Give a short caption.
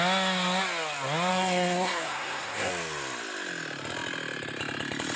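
Husqvarna 394XP two-stroke chainsaw cutting through a klumpit log at full throttle.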